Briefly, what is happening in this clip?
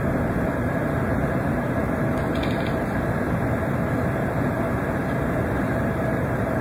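Steady rushing noise with a faint hum.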